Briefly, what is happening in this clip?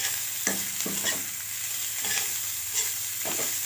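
Chopped drumstick (moringa) pods frying in oil in a metal kadai, sizzling steadily, while a metal spatula stirs them with frequent irregular scrapes and taps against the pan.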